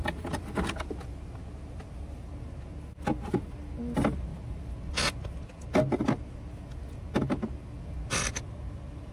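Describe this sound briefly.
Plastic drink bottles and cans being set into a refrigerator's plastic door bins and shelf organiser: a string of irregular knocks and clunks. Under them runs the steady low rumble of a construction machine's engine.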